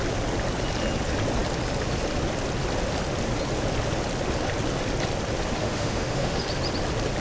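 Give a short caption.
Steady rushing noise like running water, even throughout.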